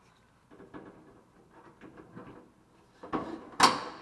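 Handling noises, then two loud clanks about half a second apart near the end, the second with a brief metallic ring, as the sheet-metal housing of an electric wall heater is fitted into place on the wall.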